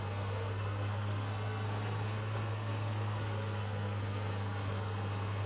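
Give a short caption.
Peterson 6700B horizontal grinder running steadily while feeding and grinding mulch-like woody material.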